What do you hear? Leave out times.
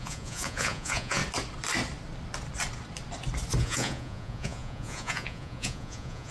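Tarot deck being shuffled by hand.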